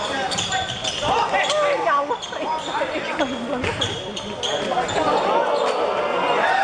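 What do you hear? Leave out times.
Basketball game sound in an echoing gym: the ball bouncing on the hardwood court amid players' and spectators' shouts.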